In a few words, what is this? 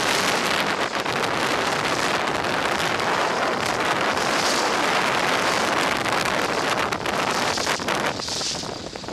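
wind noise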